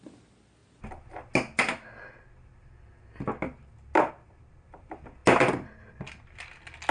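About five sharp knocks and taps on a hard surface, spread over several seconds, the loudest about two thirds of the way in. They come from a hand setting sheets of paper down on a countertop while a cat paws them off the edge.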